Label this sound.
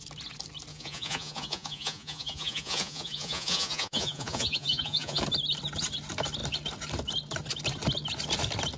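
chicks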